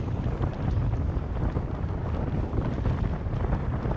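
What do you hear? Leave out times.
Wind buffeting the microphone of a car-mounted camera, a steady low rumble mixed with the road noise of the car driving along.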